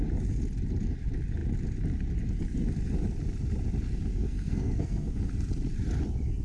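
Wind buffeting the microphone of an action camera on a mountain bike riding downhill on a dirt trail: a steady loud rumble with tyre noise and a few faint clicks.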